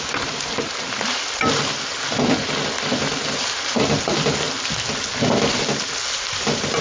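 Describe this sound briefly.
Sliced onions and chopped greens sizzling in a frying pan on a gas stove, stirred with a wooden spatula that knocks and scrapes against the pan many times.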